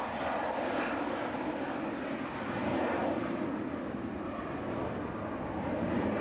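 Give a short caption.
Twin rear-engined business jet taking off. A turbine whine that has just risen with the engines spooling up holds as a steady high tone.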